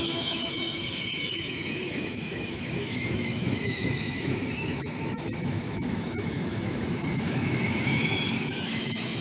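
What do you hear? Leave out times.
Passenger train coaches rolling past along a station platform: a steady rumble of wheels on rail with high-pitched wheel squeal over it.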